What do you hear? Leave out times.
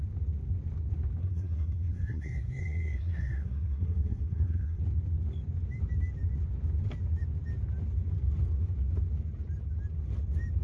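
Car driving, heard from inside the cabin: a steady low rumble of engine and road noise.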